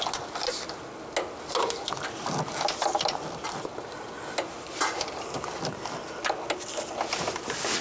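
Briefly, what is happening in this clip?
Scattered clicks, taps and short rattles of tools and parts being handled under a pickup truck's hood.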